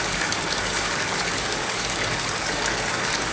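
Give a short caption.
Steady splashing and hiss of water falling onto a pond's surface.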